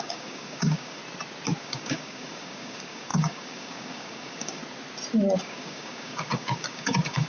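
Computer keyboard keystrokes: a few separate clicks in the first half, then a quick run of a dozen or so keystrokes as a word is typed near the end.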